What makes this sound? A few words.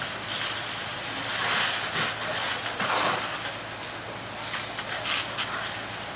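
fire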